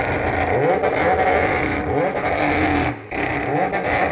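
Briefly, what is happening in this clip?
Renault Clio rally car's engine revving hard through a tight hairpin.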